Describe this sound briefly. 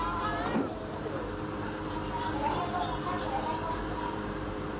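Voices talking, with a steady droning hum underneath.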